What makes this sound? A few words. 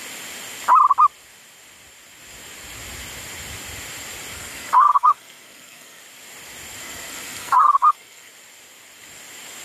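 dove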